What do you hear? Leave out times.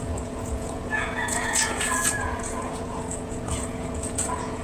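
Wet chewing and lip-smacking of someone eating braised pork hock and rice by hand, with a few sharp smacks, over a steady hum.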